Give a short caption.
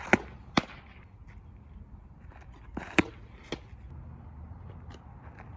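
Fastpitch softball windmill pitches.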